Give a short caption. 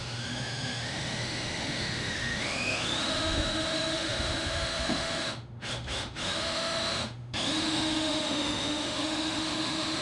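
Cordless drill boring pilot holes into a wooden tabletop: the motor whine climbs in pitch as it spins up.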